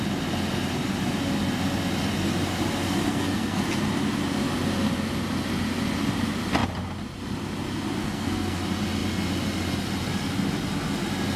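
Caterpillar 320D excavator's diesel engine running steadily while the machine digs and lifts a bucket of dirt, with one sharp knock about six and a half seconds in.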